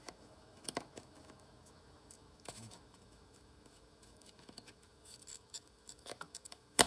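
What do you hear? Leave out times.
Small metal hand tools, pliers and tweezers, clicking and tapping against a slot car's steel-wire chassis on a jig plate: scattered light ticks with a few sharper clicks, the loudest late on.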